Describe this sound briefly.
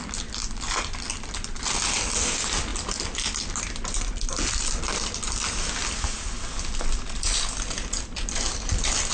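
Thin clear plastic bag crinkling continuously as hands open it and peel it back from a folded shirt, with sharper crackles now and then.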